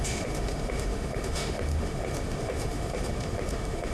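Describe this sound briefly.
Meccano-built Stirling engine running steadily, its moving parts clicking in an even, unbroken rhythm.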